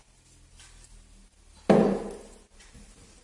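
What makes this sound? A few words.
glass bottle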